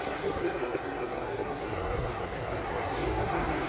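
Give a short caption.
Airbus A330-300 jet engines at taxi thrust as the airliner turns onto the runway to line up.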